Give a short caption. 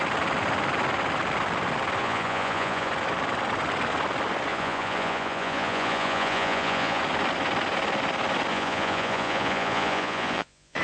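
Steady helicopter engine and rotor noise from inside the cabin.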